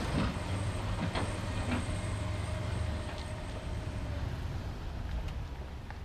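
John Deere 470G track excavator's diesel engine running steadily under load, with a few metallic knocks and scrapes in the first two seconds as the bucket works the dirt, then a steadier engine rumble as the boom lifts.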